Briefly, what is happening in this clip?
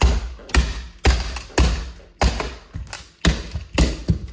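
Stiletto heels stamping on and crushing a plastic toy car: an irregular string of sharp plastic cracks and crunches mixed with heavier heel thuds, some coming in quick clusters.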